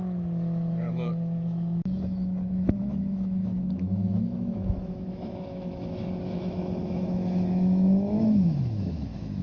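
Outboard jet motors on small aluminum boats running at speed in shallow river water, two engines at once. The nearest boat, a Mercury outboard, gets louder as it comes close, and its engine pitch drops quickly as it passes, near the end.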